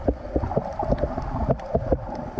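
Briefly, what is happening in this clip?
Sea water moving around a camera held just under the surface: muffled sloshing and rumbling with dense, fast crackling clicks and a steady drone in the background.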